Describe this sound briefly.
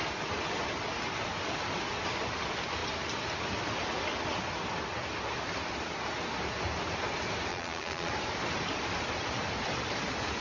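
Heavy rain pouring down in a storm, a steady rush of noise that holds at the same level throughout.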